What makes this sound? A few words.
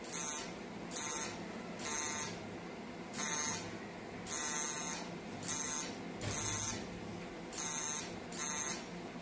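laser beep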